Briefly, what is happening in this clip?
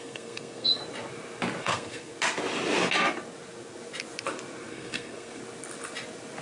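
Soft scattered clicks and rustling as two kittens scuffle and paw on a fleece blanket in a lap.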